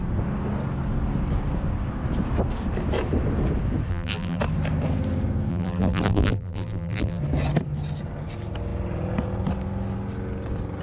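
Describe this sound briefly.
Heavy wooden timber blocks knocking and scraping as they are handled and set down on pavement, with a dozen or so sharp knocks spread through, over a steady low engine running.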